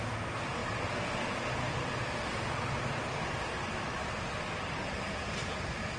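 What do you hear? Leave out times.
Steady road traffic noise from cars and heavier vehicles.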